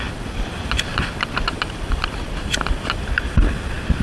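Handling noise on a body-worn action camera: scattered sharp clicks and rubbing right at the microphone, with one heavy thump about three and a half seconds in.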